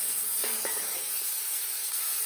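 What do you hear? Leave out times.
Food sizzling in hot oil in a cooking pot: a steady, loud hiss that eases slowly.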